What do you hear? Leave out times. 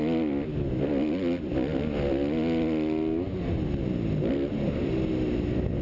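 Motocross bike engine under hard riding, revving up and dropping back again and again as the rider accelerates and lets off, heard from the rider's helmet.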